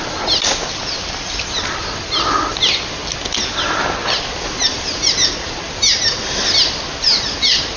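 Birds singing faintly outdoors: many quick, high chirps that sweep downward, busier in the second half. Three sharp clicks stand out, just after the start, about half a second in and about three and a half seconds in, from a baitcasting reel being handled.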